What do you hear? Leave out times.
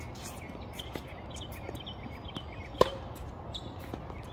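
Tennis ball being struck by rackets and bouncing on a hard court during a rally.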